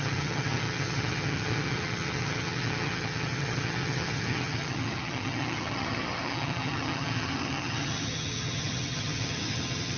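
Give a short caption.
Deicing trucks working on a KC-135 tanker: a steady engine hum under a loud hiss of deicing fluid being sprayed.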